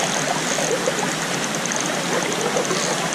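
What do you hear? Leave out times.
River water flowing and lapping around a wading angler: a steady wash of moving water with a few faint small splashes scattered through it.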